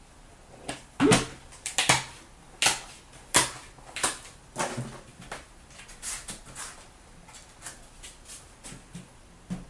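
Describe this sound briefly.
Hands opening a hockey card box and handling its cardboard and cards on a glass counter.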